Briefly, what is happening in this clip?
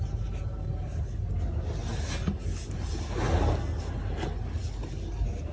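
Handling noise of crocheting.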